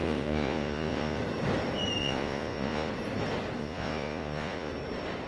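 Autorack freight cars rolling past on steel rails: a steady rumble of wheels on track, with a few brief high wheel squeals, slowly fading as the end of the train moves away.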